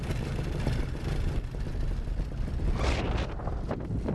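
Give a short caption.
Wind rushing over the microphone in flight, over the steady low drone of a paramotor's two-stroke engine under power.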